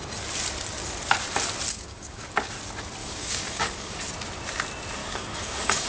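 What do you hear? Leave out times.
Close rustling and crackling of dry leaves, grassy stems and crumbly dry potting soil as a rooted plant clump is worked loose and pulled from a pot by hand, with scattered snaps and scrapes.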